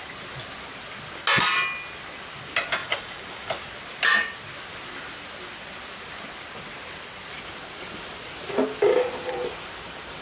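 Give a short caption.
Metal engine parts clinking and knocking as they are handled and fitted to an engine block during assembly.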